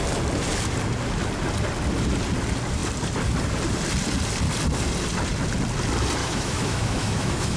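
Wind buffeting the microphone over water rushing and slapping along the side of a fishing boat, with a steady low rumble underneath.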